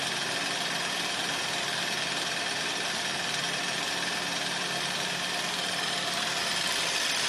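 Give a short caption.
Paper stick making machine running steadily as its roller rolls wood-pulp paper into sticks.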